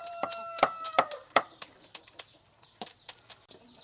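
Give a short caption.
A kitchen knife chopping on a wooden cutting board.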